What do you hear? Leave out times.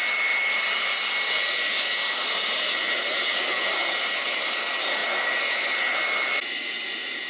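Jet aircraft engines running on the airfield with a steady high whine.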